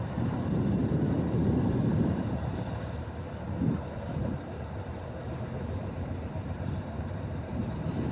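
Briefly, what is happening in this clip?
Tatra 815 trial truck's diesel engine working hard as the truck crawls up a steep sandy bank.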